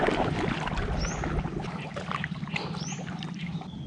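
Muddy water sloshing and splashing around people wading chest-deep and feeling along the bottom with their hands, with a few short, high bird chirps.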